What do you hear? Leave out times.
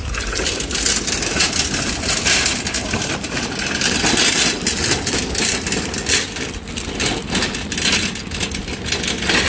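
Wire shopping cart rattling steadily as it is wheeled over rough concrete: a dense stream of metallic clicks and clatters.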